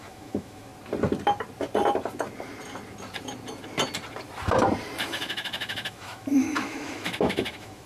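Hand tools and a glass jar being handled and put down on a wooden workbench: scattered knocks and clinks, a quick rattle of rapid clicks about halfway through, and a sharp knock near the end.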